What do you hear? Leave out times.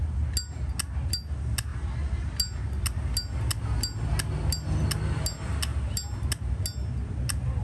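Zippo lighter's hinged metal lid being flicked open and snapped shut over and over.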